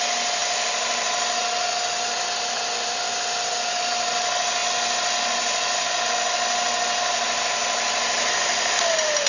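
BuckTool 4x6 belt and disc sander's direct-drive motor running at speed with a steady whine over a hiss. Near the end it is switched off and the whine starts falling in pitch as the motor coasts down slowly.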